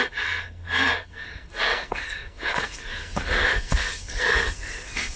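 Rhythmic heavy breathing, about one hissy breath a second. From about one and a half seconds in, it is mixed with sharper crackles of dry leaves underfoot.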